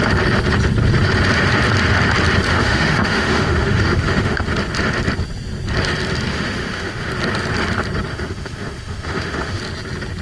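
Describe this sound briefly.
Snowboard sliding and carving down packed snow: a steady scraping hiss of the board on the snow mixed with wind across the microphone, easing off briefly a few times.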